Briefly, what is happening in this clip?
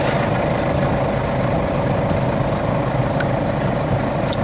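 Paramotor engine running steadily at a distance, a constant drone with one steady tone.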